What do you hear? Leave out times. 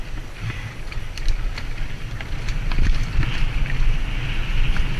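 Santa Cruz mountain bike descending a rocky dirt singletrack, heard from a helmet camera: a steady low rumble of tyres and wind on the microphone, broken by frequent knocks and rattles from the bike over rocks.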